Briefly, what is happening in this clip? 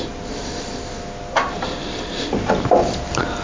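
Scattered metal clicks, knocks and scraping as the rear hub upright is worked into place over the new drive shaft and its top bolts are fitted by hand. A faint steady hum runs underneath.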